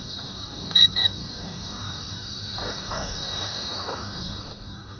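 Two quick beeps from the toy drone's controller about a second in, the signal that headless mode has been switched on. Under them the high whine of the Bolon K901 quadcopter's small motors and propellers, which wavers in pitch and fades near the end.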